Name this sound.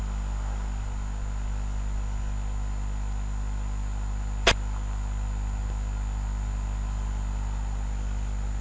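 game click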